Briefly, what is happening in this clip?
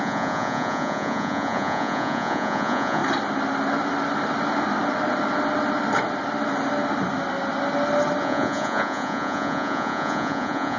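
Samsung 210 tracked excavator's diesel engine running steadily as the machine digs and loads, with a whine that comes and goes and shifts in pitch as the arm moves. A few light knocks sound along the way.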